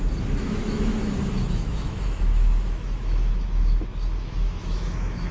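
Nissan Patrol pickup's diesel engine pulling on a hill climb, heard from inside the cab as a steady low drone with road and body noise. The engine note rises and falls briefly about half a second in.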